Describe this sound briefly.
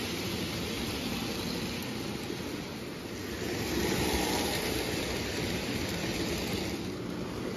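Lionel O-gauge tinplate model trains running on three-rail track, a steady rolling rumble from the wheels and motor.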